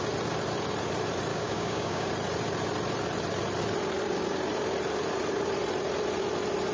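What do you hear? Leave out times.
Jiangdong 8 hp single-cylinder diesel engine running steadily under load, belt-driving a mill that is grinding dried coffee beans: a loud, even mechanical drone with machine rattle.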